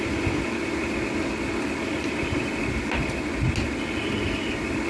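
A small screw being fitted by hand into a washing machine's plastic control panel: two sharp clicks about two-thirds of a second apart, about three seconds in, over a steady background hum.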